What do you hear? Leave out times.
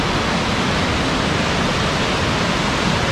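Tall waterfall plunging into a plunge pool.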